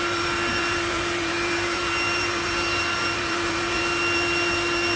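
Exped Widget, a small rechargeable battery air pump, running steadily as it inflates an Exped Megamat Duo mattress through the valve: an even motor hum at one constant pitch, with a fainter high whine over an airy hiss.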